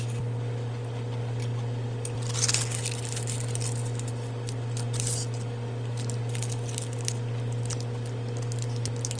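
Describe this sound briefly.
Thin foil chocolate wrappers crinkling and rustling in handling, in several short bursts of crackle, over a steady low hum.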